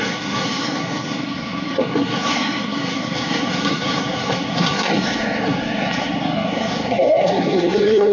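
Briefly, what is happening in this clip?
A woman and a small child talking in high-pitched voices, over a steady low hum, with a few sharp knocks.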